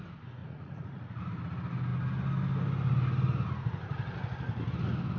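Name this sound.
vehicle engine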